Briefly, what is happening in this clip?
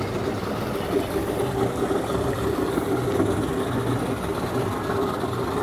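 Boat engine running at low speed, a steady drone.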